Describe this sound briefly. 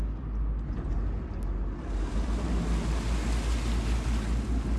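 Boat engine running with a steady low drone.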